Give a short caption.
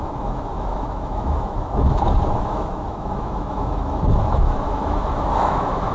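Steady road noise of a car being driven, a low rumble of tyres and engine.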